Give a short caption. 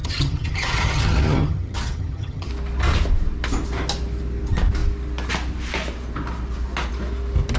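Handling noise: shrink-wrapped water filter cartridges rustling and knocking as they are carried, with scattered clicks and knocks of a cabinet door being opened, over a steady low hum.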